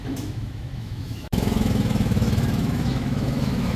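Steady low mechanical hum, like a motor running, cutting out for an instant about a second in and coming back louder.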